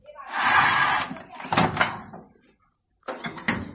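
LG microwave oven's door being opened and its glass turntable tray handled: a rustling clatter about half a second in, then a few clicks and knocks, with more knocks near the end as the glass tray is lifted.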